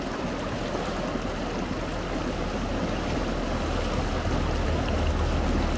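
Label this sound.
river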